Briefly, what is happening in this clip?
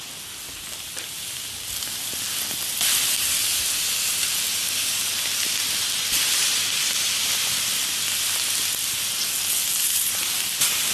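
Pieces of beef sizzling on hot stones over a fire pit.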